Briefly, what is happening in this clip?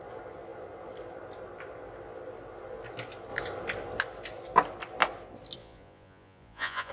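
A precision screwdriver working the tiny screws of an iPhone XR's battery connector cover, making small sharp metallic clicks and ticks.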